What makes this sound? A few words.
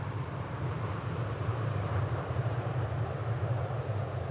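jet airliner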